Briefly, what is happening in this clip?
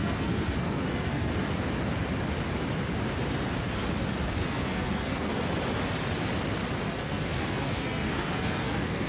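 Steady rushing of ocean surf on a beach, an even roar with no single waves standing out.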